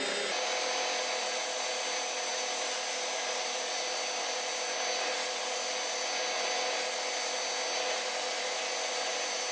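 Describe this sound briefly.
Abrasive blast cabinet running: a steady hiss of compressed air and grit blasting small metal parts clean of rust and paint.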